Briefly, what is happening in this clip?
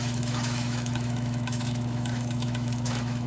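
A steady low hum with a few light clicks and taps scattered through it.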